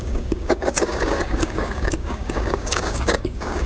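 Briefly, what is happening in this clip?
Shaved ice mixed with milk powder being bitten and chewed, with dense, irregular crunching that goes on throughout.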